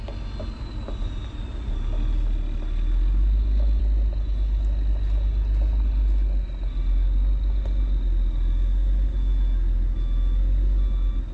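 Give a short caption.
Diesel dump truck loaded with gravel, its engine running as it reverses, with the back-up alarm beeping steadily.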